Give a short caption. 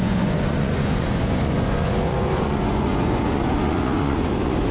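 Sport motorcycle engine at track speed, heard from on board the bike under heavy wind rush on the microphone. The engine pitch climbs and falls again and again as the bike accelerates out of and slows into the corners.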